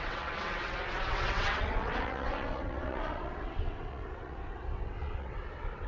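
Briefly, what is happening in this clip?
Small model gas-turbine jet engine of a CARF Mephisto RC sport jet running in flight, a continuous jet rush that swells and eases as the model moves about.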